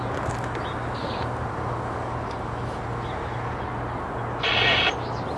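Low, steady rumble of an approaching freight train's diesel locomotives, still out of sight. About four and a half seconds in comes a brief high-pitched squeal.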